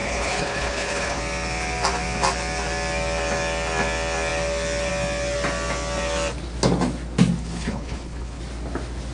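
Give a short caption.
Electric dog grooming clippers running with a steady buzz while cutting through the dog's coat, the pitch dipping slightly now and then as the blade takes hair.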